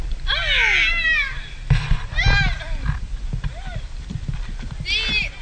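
A small child's high-pitched squeals while playing: one long falling squeal about half a second in, then three shorter cries.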